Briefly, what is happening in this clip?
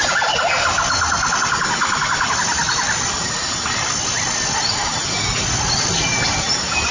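Recorded nature ambience.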